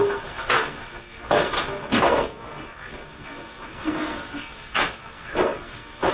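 Several short knocks and clatters as a mirrored medicine cabinet is held and shifted against a wall.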